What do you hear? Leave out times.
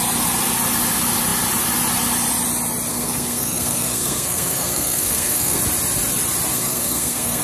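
Loud, steady hiss of rushing air from an Ackley Machine Corp tablet printer over a steady machine hum.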